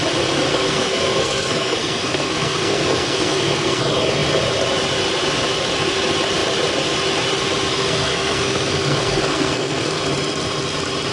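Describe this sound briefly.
Miyako electric hand mixer running steadily at high speed, its beaters whisking egg yolks and sugar in a stainless steel bowl.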